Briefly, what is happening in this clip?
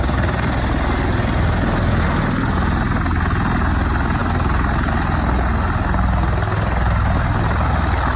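V-22 Osprey tiltrotor running its rotors on the runway, a loud noise with a pulsing low beat.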